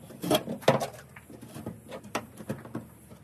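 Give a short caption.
Scraper blade prying and scraping old skateboard grip tape off a painted metal boat seat: irregular scrapes, clicks and knocks of metal on metal, with a few louder strokes.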